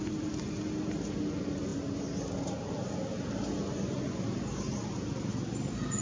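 Steady low rumble of motor traffic, with a brief high-pitched squeak near the end.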